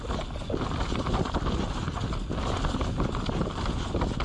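Mountain bike being ridden fast down a rough, rocky trail: tyres on rock and dirt with dense, irregular rattling and knocking from the bike, over a steady deep rumble of wind on the microphone.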